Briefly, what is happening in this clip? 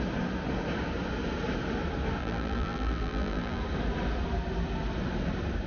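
Berlin S-Bahn electric train running alongside the platform.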